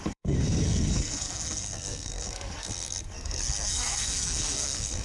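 Shimano Sahara 1000 spinning reel's drag buzzing as a hooked fish pulls line off, over wind noise on the microphone. The high buzz starts about a second in and dips briefly midway.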